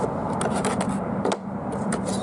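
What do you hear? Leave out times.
xTool D1 Pro 20W diode laser engraver running.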